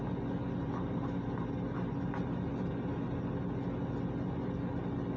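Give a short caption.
Steady hum of a bathroom ventilation fan running.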